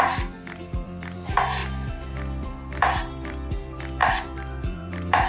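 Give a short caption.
Kitchen knife cutting firm dried tofu into strips on a wooden cutting board.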